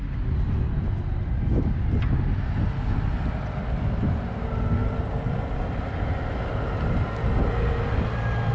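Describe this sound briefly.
New Holland T7.315 tractor's six-cylinder diesel engine running steadily while working a seven-furrow reversible plough.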